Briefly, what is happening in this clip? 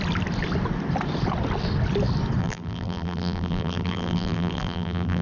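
Kayak paddling: a double-bladed paddle dipping and pulling through calm water, with dripping from the blades and scattered light clicks and knocks.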